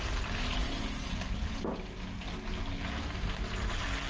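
Freshly added sliced onions frying in hot oil in a steel wok: a steady sizzling hiss. A single sharp knock sounds about two seconds in.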